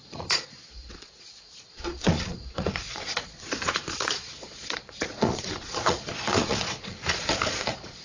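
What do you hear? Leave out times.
Plastic skincare bottles and a tube handled and set down on a table: scattered light clicks and knocks.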